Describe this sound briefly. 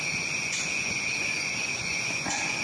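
Crickets chirping in a steady, continuous high-pitched trill.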